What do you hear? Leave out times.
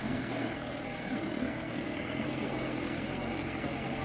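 Off-road jeep's engine running steadily at low revs as the jeep drives slowly away across bare rock.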